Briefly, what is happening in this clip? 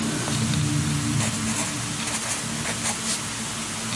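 Graphite pencil scratching faintly on notebook paper in short strokes as an equation is written out, over a faint low steady hum.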